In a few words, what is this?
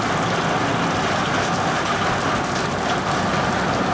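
rain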